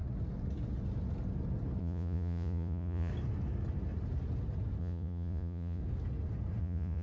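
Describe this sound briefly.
Cabin noise of a Boeing 787-9 airliner landing: a steady low rumble of air and engines on final approach.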